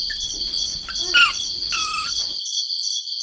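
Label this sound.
cricket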